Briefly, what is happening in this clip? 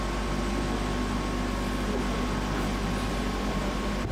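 Freight aerial tramway's station machinery running: a steady electric hum with a high, even whine.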